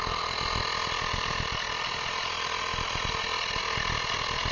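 GoMechanics portable tyre inflator, a car-powered air compressor, running very loud and steady with a fast low pulsing. It is pumping a car tyre up from about 30.5 PSI toward its set cut-off of 35 PSI.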